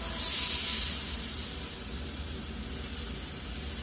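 Airbrush spraying paint, a steady hiss of air that is loudest about half a second in, over a low steady hum.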